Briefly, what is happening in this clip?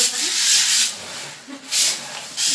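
Hand sanding of a gesso-primed board with sandpaper: quick back-and-forth rubbing strokes.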